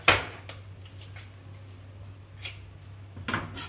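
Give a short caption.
Kitchen handling noises: a few sharp clicks and knocks as a bottle and a meat package are handled at the bench.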